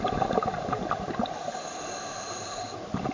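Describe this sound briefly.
Scuba breathing heard underwater.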